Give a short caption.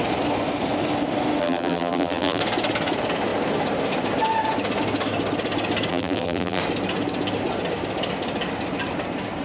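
British Rail Class 25 diesel locomotive's Sulzer engine running as it passes hauling a train of coaches. The coaches follow with their wheels clicking over the rail joints, the sound easing as the train draws away.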